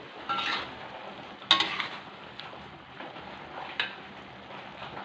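Stir-fry of green beans, tempeh and squid sizzling in a metal wok while a metal spatula stirs it. The spatula clanks against the wok a few times, loudest about one and a half seconds in.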